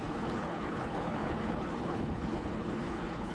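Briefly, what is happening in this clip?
Inside the cabin of a 2001 BMW 740i (E38) at road speed: a steady hum from its V8 engine together with tyre and wind noise.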